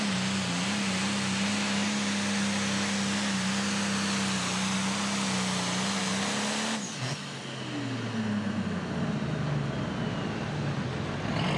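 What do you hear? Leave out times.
John Deere Limited Pro Stock pulling tractor's turbocharged diesel engine at full throttle under heavy load as it drags the weight-transfer sled, holding a steady pitch.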